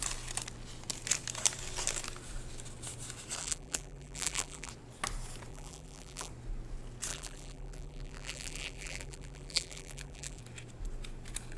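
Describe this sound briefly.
Food wrappers and packaging being crinkled and torn open by hand: irregular crackling and rustling.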